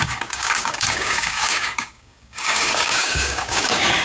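Textured plastic vacuum-sealer bag crinkling and rustling as it is handled, with scattered small clicks; the sound cuts out completely for about half a second near the middle.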